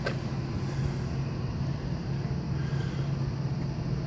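Steady low mechanical hum over a background of outdoor rumble, with a single short click about a third of a second in.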